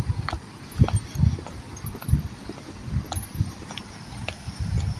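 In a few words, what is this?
footsteps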